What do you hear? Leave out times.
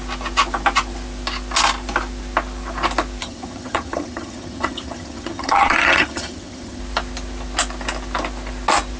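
Scattered clicks, knocks and short scrapes as the router table's fence is handled and fitted back onto the table top, over a faint steady hum.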